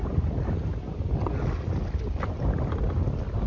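Kayak paddling on canal water: small paddle splashes and drips over a steady low rumble of wind on the microphone.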